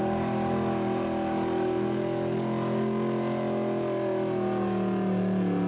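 Altered stock pulling truck's engine running hard at high revs under load during a pull, its pitch held nearly steady with slight wavers and sagging a little near the end.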